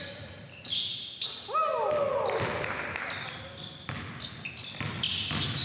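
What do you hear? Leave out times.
Basketball game on a hardwood gym court: the ball bouncing and players' shoes and bodies thudding on the floor, mixed with players shouting and calling out, all echoing in a large gymnasium.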